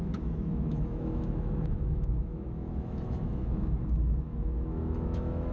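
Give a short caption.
Porsche 911 GT3 RS's naturally aspirated 4.0-litre flat-six heard from inside the cabin at speed on track.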